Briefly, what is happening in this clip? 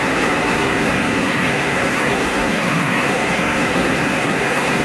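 Boat's V6 inboard engine idling steadily just after a cold start, run out of the water on a garden-hose flush hookup.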